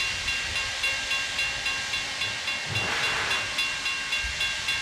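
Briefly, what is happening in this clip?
Steam locomotive working a train.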